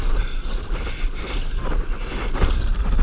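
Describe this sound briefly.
Wind buffeting the microphone over water rushing and splashing past a stand-up paddleboard as it runs along a wave.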